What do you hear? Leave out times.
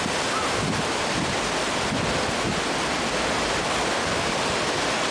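Heavy typhoon rain and wind: a steady, even rushing hiss of downpour.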